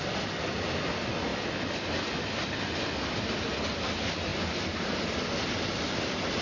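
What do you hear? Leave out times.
Freight train tank wagons rolling past close by: steady loud noise of steel wheels on the rails.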